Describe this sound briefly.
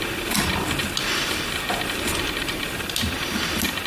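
Fly-tying bobbin and thread being wrapped around a hook shank in a vise: a quiet, irregular scatter of light ticks and clicks, about half a dozen in all.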